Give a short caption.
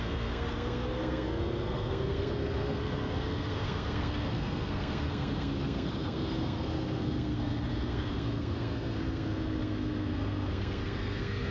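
Ducati 1098's L-twin engine at racing pace, revs repeatedly rising and falling through the corners, heard from a camera on the bike with heavy wind rush over the microphone.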